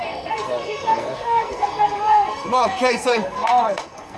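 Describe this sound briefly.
Overlapping voices of players and spectators calling out and chattering across a softball field.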